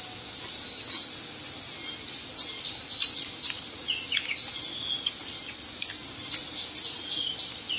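Forest insects droning steadily at a high pitch, with short high chirps scattered through. The drone drops out briefly about five and a half seconds in.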